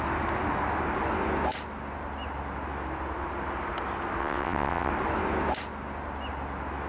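Steady outdoor rumble and hiss, broken twice, about four seconds apart, by the sharp click of a golf club striking a ball.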